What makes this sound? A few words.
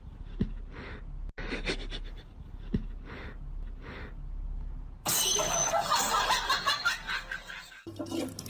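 running water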